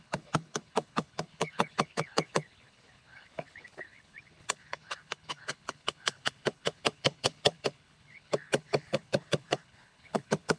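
A wooden stick being struck and driven into the ground: fast, evenly spaced knocks, about five a second, in three runs of a few seconds each with short pauses between. Faint bird chirps sound behind.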